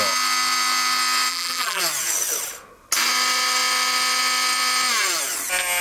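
Krups Perfect Mix Pro 9000 hand blender running empty on turbo with a steady whine. It winds down about two seconds in and stops briefly. It then starts again abruptly, winding down near the end to a lower, slower whine.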